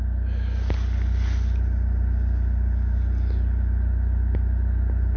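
A steady low hum, with a brief rustle and a faint click about half a second in.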